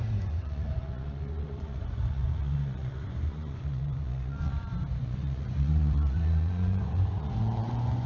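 Car engines and exhausts running at low speed as lowered cars drive slowly away: a deep, steady drone whose pitch shifts slightly a few times.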